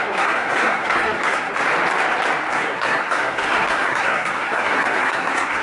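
Crowd clapping in unison in a steady rhythm of about three claps a second, over a general wash of applause.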